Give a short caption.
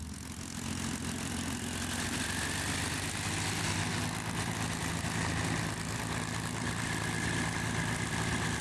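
F4U Corsair's Pratt & Whitney R-2800 eighteen-cylinder radial engine running at low taxi power, with the propeller turning.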